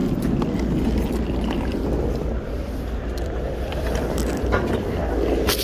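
Wheels of a hard-shell suitcase rolling over stone paving tiles, a steady rumble broken by small irregular clicks as they cross the joints.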